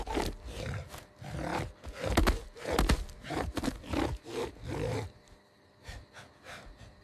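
Spotted hyena snarling and growling in a run of short, irregular bursts. It dies down to a few faint clicks for the last two seconds or so.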